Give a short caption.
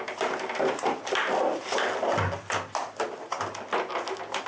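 Rigid clear plastic clamshell packaging being pried open and handled: irregular crackling and clicking with a few louder knocks.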